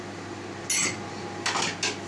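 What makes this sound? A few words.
spoon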